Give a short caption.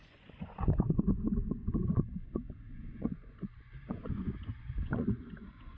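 Muffled underwater sound from a camera submerged in a pond.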